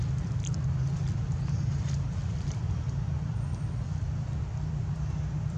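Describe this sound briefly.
Steady low rumbling background noise.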